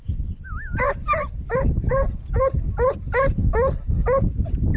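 Scent hound baying on a wild boar scent trail: a rhythmic run of short, yelping bays, about two or three a second, starting about half a second in.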